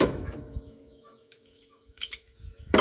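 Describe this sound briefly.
Hands and metal tools being handled in an excavator's engine bay.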